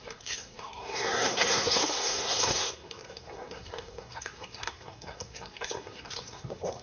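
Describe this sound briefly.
Close-miked eating sounds.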